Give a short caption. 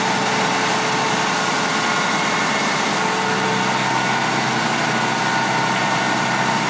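Front-lift garbage truck running.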